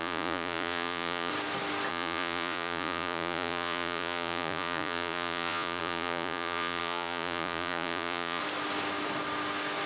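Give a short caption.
Vertical form-fill-seal packing machine running: a steady hum of several tones.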